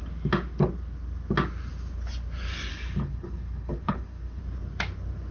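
Scattered light clicks and taps of small parts being handled and seated in an open airsoft AK gearbox shell, with a brief rustle about two and a half seconds in and a low steady hum underneath.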